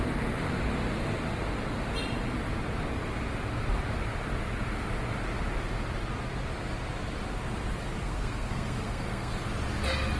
Shenghou St., Yilan City - Walking in the street
Walking in the street, Traffic Sound, Hot weather
Sony PCM D50+ Soundman OKM II
Yilan County, Taiwan, 5 July 2014, 10:01